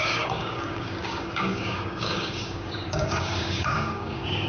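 Steel spoon stirring hot milk in a stainless steel saucepan, with a few sharp clinks of the spoon against the pan, the loudest near the end. The milk is curdling on low flame after curd was added to make paneer.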